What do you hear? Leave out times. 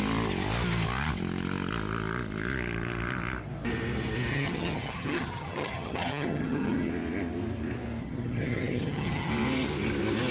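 Motocross dirt bike engines revving up and easing off again and again through gear changes as they ride the track. The sound changes abruptly several times.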